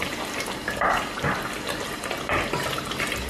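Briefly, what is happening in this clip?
Thick chicken curry in coconut milk being stirred in a pot with a wooden spatula: wet sloshing of the gravy.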